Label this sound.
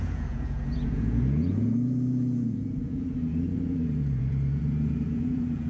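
car engine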